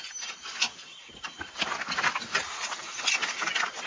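Hands working parts under a ute's front bumper: scattered light clicks, ticks and rustling, with two sharper clicks, one about a second in and one near the end.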